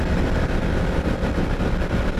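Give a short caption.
Triumph Thruxton 1200's parallel-twin engine running at road speed under heavy wind rush on an onboard microphone, its pitch rising a few times as it accelerates.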